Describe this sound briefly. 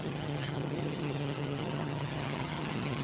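A steady, low mechanical drone of a running machine or engine, unbroken throughout.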